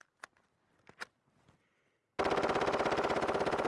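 A few clicks, then about two-thirds of the way in a Gen 3 Glock 17 fitted with an auto sear fires a fast, even full-auto burst of roughly twenty shots a second that is still going at the end.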